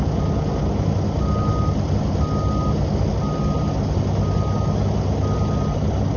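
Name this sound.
reverse alarm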